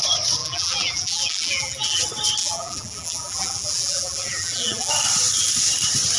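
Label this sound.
straw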